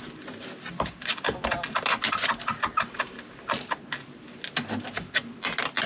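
Hand tools clicking and clinking against the metal mounting bolts of a boat's anchor windlass as they are worked loose, in two spells of quick clicks, one about one and a half to two and a half seconds in and another near the end.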